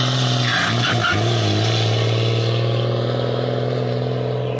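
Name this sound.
truck engine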